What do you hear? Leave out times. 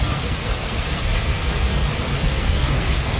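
Moderate rain falling steadily, with fine pattering of close drops over a low rumble.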